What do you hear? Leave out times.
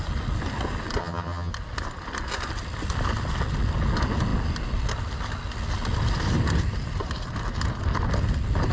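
Fezzari Cascade Peak mountain bike ridden along a dirt trail: a steady low rumble of wind on the microphone over tyre and frame noise.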